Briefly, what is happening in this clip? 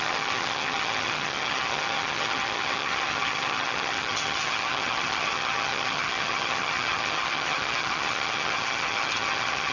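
Fire engine running at idle close by: a steady engine drone with a constant high whine over it.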